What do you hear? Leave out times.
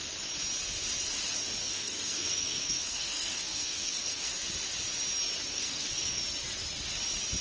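Air-turbine high-speed dental handpiece running with water spray: a steady high whine over hiss, dipping briefly in pitch now and then as the flat-end diamond bur cuts a shoulder finish line on a typodont incisor.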